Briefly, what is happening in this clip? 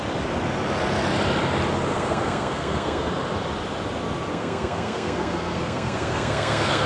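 Road traffic: cars and motor scooters driving by over a steady traffic hum.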